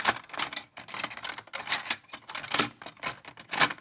Sound effects > Objects / House appliances
knives handling3
cutlery, knives, silverware